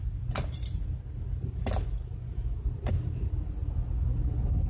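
Homemade slime being pressed and kneaded by hand, giving four sharp clicking pops over a low steady hum.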